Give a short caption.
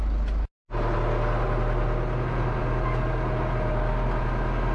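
Tractor engine running steadily under load while ploughing.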